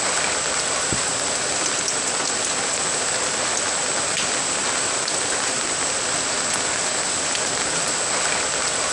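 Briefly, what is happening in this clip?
Steady outdoor ambience: an even, rain-like hiss with scattered faint ticks, and a constant high-pitched whine.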